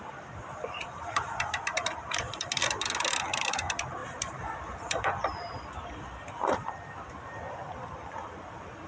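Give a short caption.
A lug wrench working stiff lug nuts on a truck wheel: scattered sharp metallic clicks and taps as the wrench is seated and pulled.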